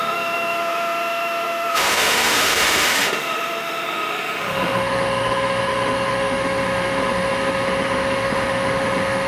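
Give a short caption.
Door-mounted GAU-21 .50 calibre machine gun firing from a UH-1Y helicopter's cabin, in several bursts: two short ones.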